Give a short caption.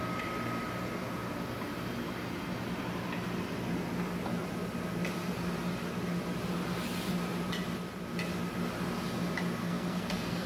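Ruwac FRV110 explosion-proof industrial vacuum running steadily with a low hum and a high whine, air rushing through the hose, with a few short clicks as the nozzle works.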